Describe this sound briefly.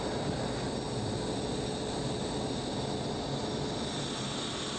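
The small turbojet engine of a BD-5J micro jet runs steadily, heard from on board as the aircraft moves along the ground. It makes a constant rushing sound with a thin high whine that holds at one pitch.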